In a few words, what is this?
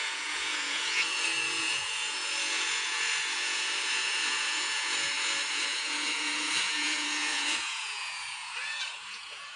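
power tool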